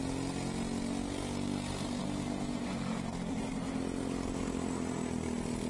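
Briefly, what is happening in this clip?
Racing kart's single-cylinder engine heard onboard at speed, revving up on the straights and dropping off into the corners, over and over through the lap.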